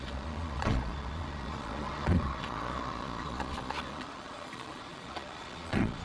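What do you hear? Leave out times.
Three sharp knocks over a low steady hum as the interior of a 2015 Aston Martin Vanquish is handled.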